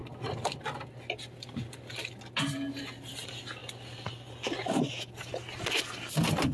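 Scattered clicks and light metallic clatter of hands working wire connectors and sheet-metal furnace parts, becoming busier and louder in the last second or so.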